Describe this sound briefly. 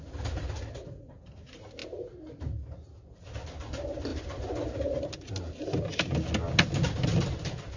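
Baku fighting pigeons cooing.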